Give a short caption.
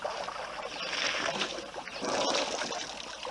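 African elephants drinking and wading at a waterhole: irregular splashing and trickling water with small knocks, swelling and fading.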